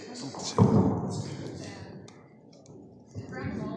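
Indistinct talking in a large hall, with a sudden loud thump about a second in that fades out over the next second, like a handheld phone being knocked or handled.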